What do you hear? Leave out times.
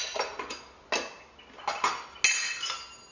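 Stainless steel Vietnamese phin coffee filter parts clinking and clattering as they are set on a glass and on the countertop: a series of separate metallic knocks and clinks, some ringing briefly.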